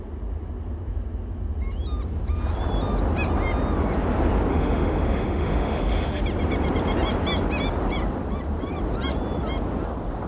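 Birds calling in quick series of short chirps, starting about one and a half seconds in, over a steady low rumble and a hiss of outdoor ambience.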